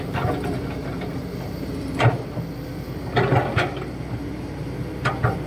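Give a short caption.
Kobelco SK200-8 hydraulic excavator's diesel engine running steadily as it digs.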